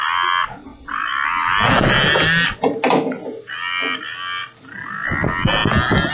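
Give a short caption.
Small toy-car DC motor driven by an ESP32 through a TB6612FNG motor driver running a test program.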